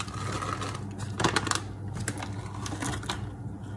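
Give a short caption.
Paper towel crinkling and rustling in quick, irregular crackles and clicks as it is handled and wiped over a wet wooden cutting board.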